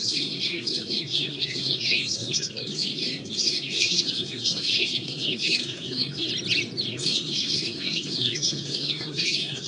København, Denmark - Sparrows
A bunch of sparrows, discussing into a grove. Lot of bikes passing, and some pedestrians. As there's no road, the ground is gravels.
15 April 2019, 16:00